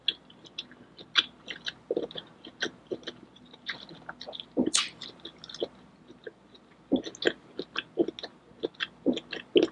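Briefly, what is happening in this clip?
Close-miked chewing and wet mouth sounds of someone eating a saucy seafood boil: irregular sticky smacks and lip clicks with no talking.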